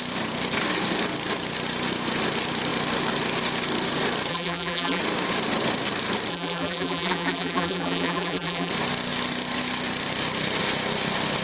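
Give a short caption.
Kemp chipper-shredder's small gasoline engine running steadily while branches are fed in and shredded.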